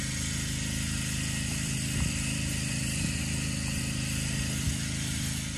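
A car engine idling steadily, a low even hum, with a few faint knocks.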